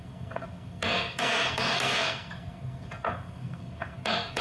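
Claw hammer tapping a nail punch to drive a small nail through a wooden cabinet door frame: about seven sharp strikes, three or four in quick succession, then a pause, then a few more.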